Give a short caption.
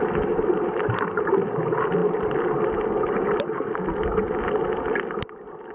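Muffled rushing water noise from a camera held underwater, steady and dull.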